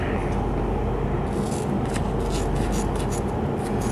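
Scissors cutting lengthwise through a strip of kinesiology tape: a run of faint, crisp snips, thickest through the middle of the stretch, over a steady room hiss.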